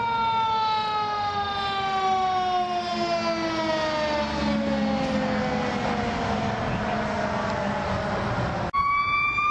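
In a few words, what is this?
siren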